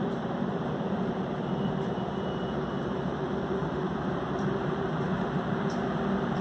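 Steady hum and rushing noise of an underground subway station, a constant low drone with no train arriving or passing.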